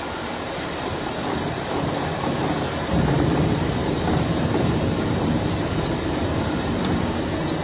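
Mini lathe set up as a milling machine, its spindle-driven cutter running and cutting teeth into a metal disc: a steady machining noise that gets louder about two and a half seconds in.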